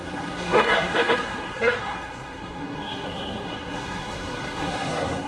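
Car horn honking four short toots over a running car engine, with a brief high tone a little past the middle; the sound fades out at the end.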